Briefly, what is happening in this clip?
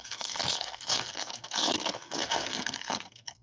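Crinkly foil wrapping being torn open and crumpled by hand: a trading-card pack opened in two stretches of crackling with a short pause between.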